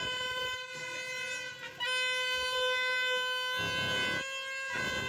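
Plastic trumpet horns (vuvuzela-style) blown in one long, steady, high honk. The honk gets louder about one and a half seconds in and dips briefly near the end.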